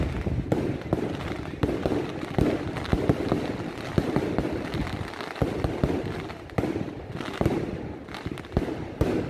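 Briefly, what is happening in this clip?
Aerial fireworks display.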